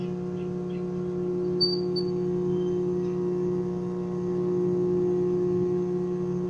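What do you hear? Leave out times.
GE microwave oven running on high, a steady electrical hum with the turntable motor turning, while the oven fails to heat the water inside: the sign of a fault in the magnetron or its high-voltage parts.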